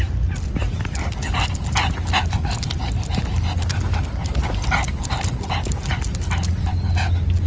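Shih Tzu panting in quick, even breaths, about two or three a second, over a steady low rumble.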